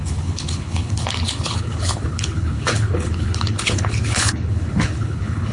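Small plastic packet and parts of a Kinder Surprise egg toy being unwrapped and handled by hand: a run of quick, irregular crinkles and clicks over a low steady hum.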